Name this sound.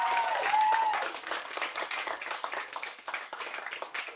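audience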